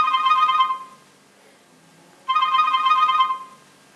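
Smartphone ringtone signalling an incoming call: two rings, each about a second long, the second starting about two and a half seconds after the first.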